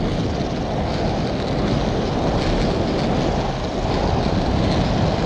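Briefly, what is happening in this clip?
Wind buffeting the microphone and the steady hiss and rumble of inline skate wheels rolling on asphalt.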